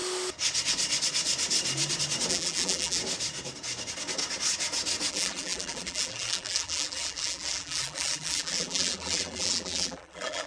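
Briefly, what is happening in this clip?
Angle grinder with a sanding disc running steadily while an elm hammer handle is pressed against it and shaped, a steady motor tone under the hiss of abrasive on wood.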